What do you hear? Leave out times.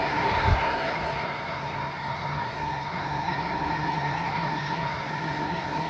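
Pelton-wheel micro-hydro turbine and its permanent-magnet generator spinning up as the water is turned on.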